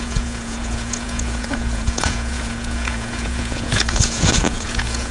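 Handling noise from a book and a handheld microphone being moved: one sharp click about two seconds in, then a cluster of soft knocks and rubs near the end, over a steady low electrical hum.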